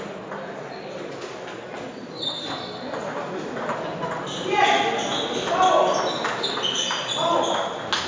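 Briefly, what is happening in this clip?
Table tennis balls clicking irregularly off paddles and tables from several games at once, under the chatter of voices around a busy hall.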